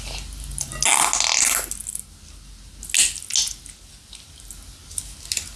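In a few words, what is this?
slime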